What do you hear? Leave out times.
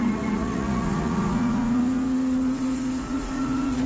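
Saloon race car's engine at full throttle, heard from inside the cockpit, its note climbing steadily with speed.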